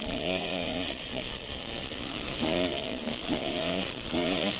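Enduro motorcycle engine ridden off-road, revving up and down in short surges as the throttle is worked, over a steady hiss.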